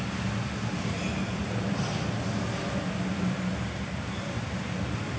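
Steady low background rumble.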